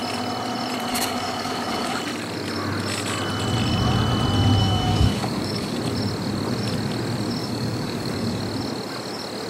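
Insects trilling steadily in a high, pulsing chorus. A faint low rumble rises and fades in the middle, with a couple of soft clicks.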